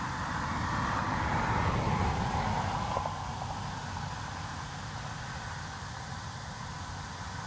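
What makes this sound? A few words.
traffic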